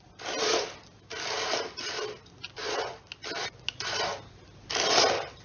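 Small DC gear motors of a hobby RC car whirring in about six short bursts of half a second to a second each, with brief pauses between them as it is driven in stops and starts.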